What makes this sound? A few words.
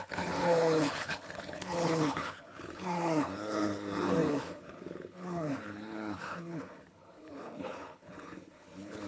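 bear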